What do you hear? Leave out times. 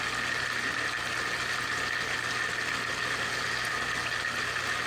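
Water trickling and splashing steadily in a small pond water feature, a continuous even patter over a low constant hum.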